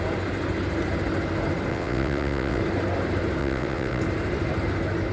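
Steady drone of idling fire engines, an even engine hum with a faint steady whine over it.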